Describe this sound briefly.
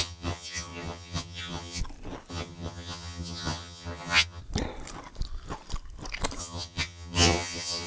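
Close-miked chewing and crunching of crisp sesame-rimmed sandwich biscuits: an uneven run of many small, sharp crunches.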